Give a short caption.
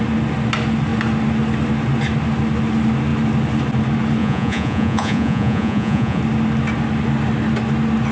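A cooking utensil scraping and tapping against a nonstick frying pan as a vegetable filling is stirred, giving scattered clicks and scrapes. Underneath, a steady low mechanical hum.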